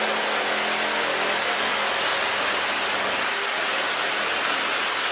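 Corded electric metal shear running steadily as it cuts a strip from a sheet of 18-gauge steel.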